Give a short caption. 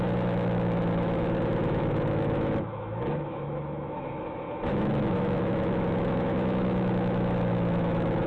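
Straight-piped Peterbilt semi truck's diesel engine, very loud under load.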